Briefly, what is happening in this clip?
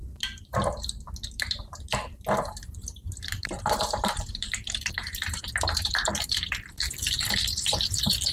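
Stovetop cooking sounds: a string of knocks and clinks of utensils against pots and pans, some of them ringing, with stretches of hissing as oil fries in a pan.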